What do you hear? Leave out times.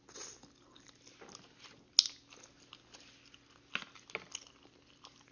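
Close-miked chewing of potato chips: irregular crunches and clicks, a few of them sharp.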